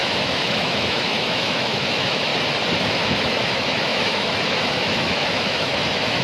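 Floodwater rushing and churning in a steady torrent through a breach beneath a railway track, where the water has cut its way under the rails and washed out the embankment. The sound cuts off abruptly near the end.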